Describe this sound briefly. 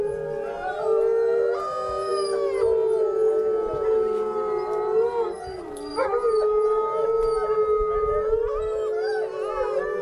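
Several wolves howling together in a chorus: many long howls overlapping, each gliding up and down in pitch, with one lower held note running under them.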